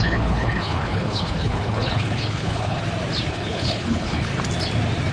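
Birds chirping in the background: short, high chirps come every second or so over a steady low background hum.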